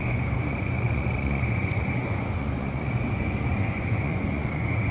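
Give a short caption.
A dense chorus of spring peepers, many frogs calling at once in an unbroken high-pitched peeping.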